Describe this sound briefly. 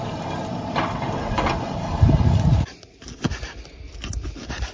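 Bacon, and later beaten eggs, sizzling in frying pans on a two-burner propane camp stove, with clicks of tongs against the pan.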